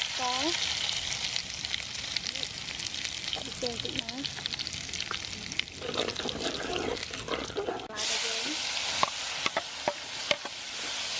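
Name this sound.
wok frying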